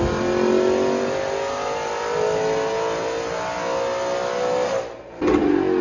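Supercharged Ford Mustang GT Coyote 5.0 V8 making a full-throttle pull on a chassis dyno. The engine note climbs steadily in pitch for about five and a half seconds, then the throttle closes and the revs fall away near the end.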